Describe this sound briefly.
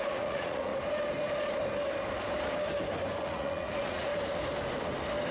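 Freight train autorack cars rolling steadily past: the continuous rumble and clatter of steel wheels on the rails, with a steady whine running through it.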